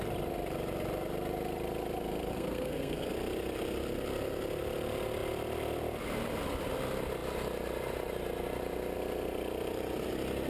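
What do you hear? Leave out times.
Gas go-kart engine running hard under the driver.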